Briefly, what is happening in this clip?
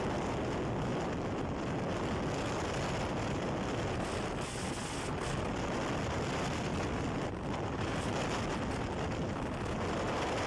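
Loud, steady wind rush over the phone's microphone on a Yamaha YBR125 motorcycle ridden flat out.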